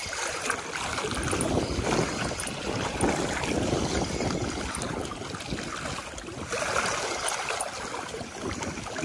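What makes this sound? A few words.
waves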